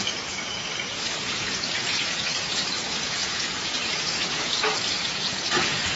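Small wood fire of split kindling, just lit between hearth stones, crackling and hissing faintly as it catches. A couple of short knocks come near the end.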